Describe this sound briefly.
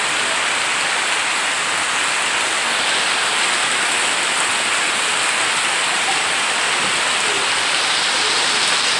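Steady heavy rain falling on leaves, grass and ground.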